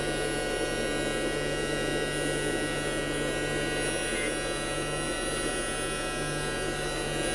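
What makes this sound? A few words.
toy vacuum cleaner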